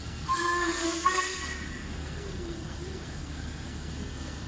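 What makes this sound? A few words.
steam whistle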